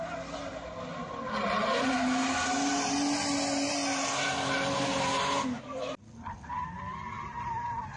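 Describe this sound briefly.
Drift cars sliding through a corner one after another, engines revving up and down over long stretches of tyre screech. The sound comes in three runs.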